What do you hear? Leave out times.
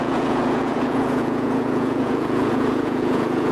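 Gravely 432 walk-behind tractor's engine running steadily under load, driving a rotary power brush that sweeps snow.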